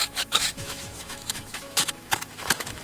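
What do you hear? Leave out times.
A stick scraping and gouging into hard, dry earth in irregular strokes, with loose soil sliding down.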